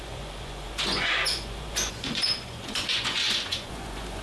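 A door being opened: a few short scraping, rubbing sounds with brief high squeaks over a couple of seconds.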